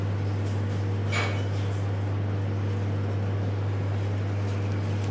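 A steady low hum throughout, with faint rustling of cloth and ribbon being handled and one short light click about one and a half seconds in.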